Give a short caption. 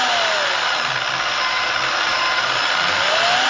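Bauer 10-amp deep-cut variable-speed portable band saw switched on at top speed for a test cut.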